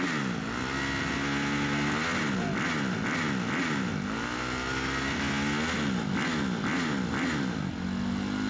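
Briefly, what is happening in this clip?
Motocross bike engine being revved repeatedly, its pitch rising and falling in quick sweeps as the throttle is blipped over and over.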